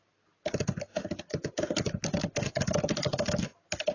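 Fast typing on a computer keyboard: a quick, dense run of keystrokes that starts just under a second in and stops shortly before the end.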